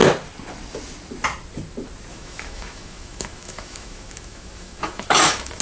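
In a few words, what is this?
hammer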